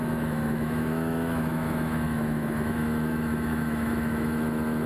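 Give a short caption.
Yamaha R1 inline-four engine at racing speed, heard from an onboard camera.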